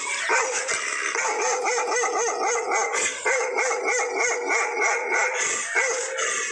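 Bakarwal dog barking at a stranger, a rapid, unbroken run of several barks a second.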